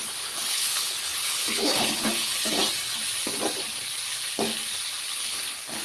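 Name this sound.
frying food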